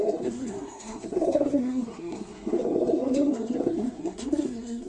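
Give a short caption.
Madrasi high-flyer pigeons cooing: about five low coo phrases with short gaps between them.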